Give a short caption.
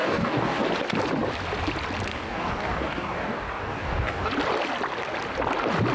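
Rushing river water.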